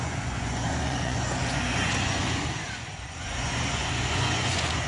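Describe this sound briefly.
Jeep Wrangler TJ Sport's 4.0-litre straight-six crawling over rocks at low speed, its engine note swelling under throttle and easing off again several times as the driver picks a line through the boulders.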